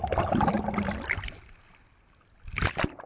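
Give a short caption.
Water sloshing and gurgling around an underwater action camera during a free dive, muffled by the camera's waterproof housing and coming in surges with quieter stretches between.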